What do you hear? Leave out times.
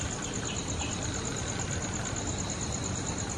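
Crickets trilling steadily, a fast, even, high-pitched pulsing over a low background rumble.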